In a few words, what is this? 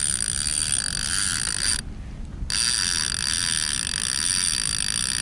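fishing reel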